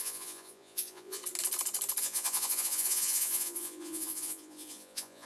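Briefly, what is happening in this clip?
Hand tools clicking and rattling against the plastic and metal fittings of a car's headlamp assembly during removal.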